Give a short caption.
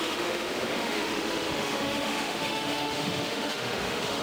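A field of two-stroke Vespa and Lambretta racing scooters running at full throttle around the circuit.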